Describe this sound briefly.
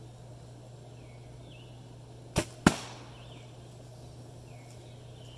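A traditional bow shot: the bowstring's release snap.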